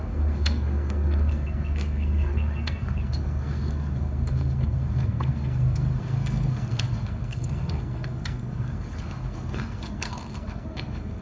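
A person eating grilled catfish: chewing with scattered small clicks, over a low steady hum. A short high pulsing chirp comes about one and a half seconds in.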